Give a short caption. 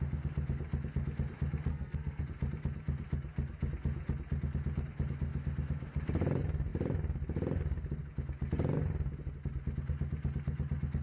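Motorstar Z200 motorcycle engine idling through an aftermarket Akrapovic slip-on muffler and big elbow with no silencer insert fitted, a steady, rapid exhaust pulse.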